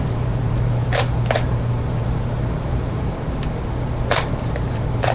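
Plastic puzzle cube's layers clicking as they are twisted, about five sharp clicks spread unevenly, with the cube being turned at random so that it will come apart. A steady low hum runs underneath.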